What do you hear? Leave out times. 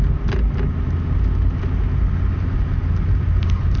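A car running in traffic: a steady low rumble of engine and road noise, with a few brief knocks scattered through it.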